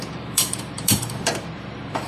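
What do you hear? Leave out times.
Gas stove burner being lit: a string of sharp, irregular clicks from the knob and spark igniter, about eight in all.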